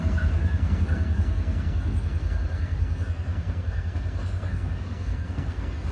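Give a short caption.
Canadian Pacific Holiday Train's diesel locomotive sounding its horn as it approaches.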